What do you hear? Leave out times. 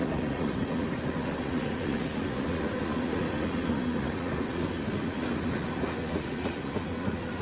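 Freight cars of a mixed freight train rolling past close by: a steady rumble and clatter of steel wheels on the rails.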